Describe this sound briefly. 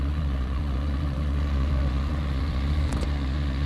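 Heavy diesel construction machinery running steadily.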